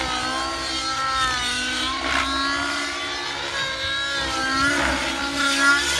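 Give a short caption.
Synergy N7 radio-controlled helicopter flying aerobatics, its rotor and motor whine wavering up and down in pitch as it manoeuvres.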